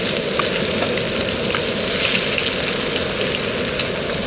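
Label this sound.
frying pan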